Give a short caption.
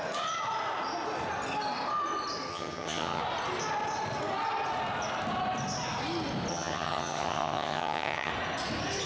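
Basketball dribbling and bouncing on a hardwood gym floor during live play, short knocks recurring throughout, over indistinct voices of players and spectators, all echoing in a large gymnasium.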